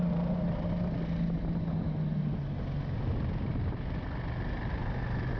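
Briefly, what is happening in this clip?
Homemade snowmobile's 20-horsepower engine running under way, with rough wind noise on the microphone.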